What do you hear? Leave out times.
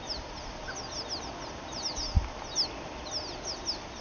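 Bush ambience of birds chirping: many short, high-pitched, falling chirps repeat all through. Low rumbles and thumps come and go beneath them.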